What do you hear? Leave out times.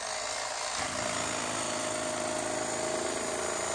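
Old electric carving knife running steadily, its motor and reciprocating blades cutting through a block of styrofoam-type foam.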